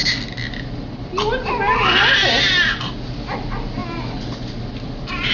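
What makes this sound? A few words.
baby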